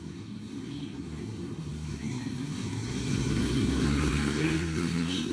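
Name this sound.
dirt bike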